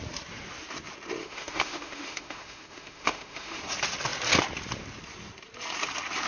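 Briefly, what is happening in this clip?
Sheets of thin kite paper rustling and crinkling as they are lifted and turned over one after another. There are several louder rustles.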